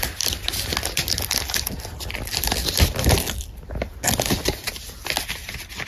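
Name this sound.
foil wrapper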